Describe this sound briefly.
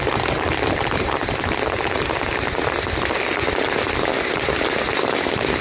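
Heavy rain falling steadily, a dense patter of drops on the surfaces around.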